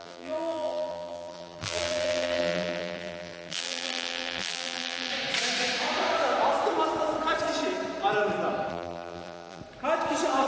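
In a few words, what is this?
shinai strikes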